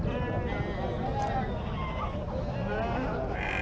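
Several Santa Inês hair sheep bleating, their calls overlapping.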